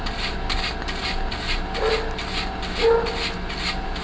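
Soft-bristled anti-static brush scrubbing a laptop motherboard's flat-cable connector with isopropyl alcohol: light, quick brushing strokes, about three a second. Two brief low hums come about two and three seconds in.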